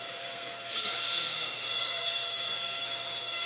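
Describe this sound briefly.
Woodworking power tools cutting strips of walnut stock.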